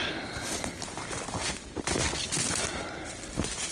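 Footsteps through dry grass and brush, with irregular crunching and sharp snaps of dry stalks and twigs underfoot.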